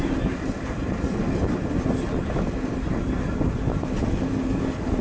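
Renfe Serie 442 electric multiple unit running along the track: a steady rumble of wheels on rail with a faint steady hum and a few light knocks.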